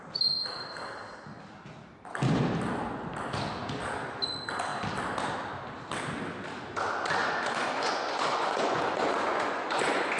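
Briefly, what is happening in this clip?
Table tennis ball clicking off paddles and table in rallies, as a run of short sharp ticks, with two long stretches of louder voices and noise from the hall.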